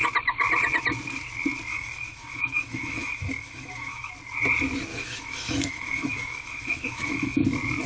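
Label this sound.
frog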